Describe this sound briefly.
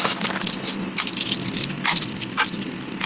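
Coins clinking in a clear acrylic stacking coin tower as it is handled and set down.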